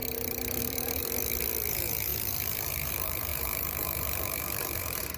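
KMADE e-bike's 36V 250W brushless geared rear hub motor spinning the lifted rear wheel at full pedal-assist speed, a steady whine over a whirring hiss. The whine winds down about two seconds in while the wheel keeps spinning, and the sound drops away suddenly near the end. The ticking from the freewheel area comes with the pedal assist; the owner cannot say what causes it.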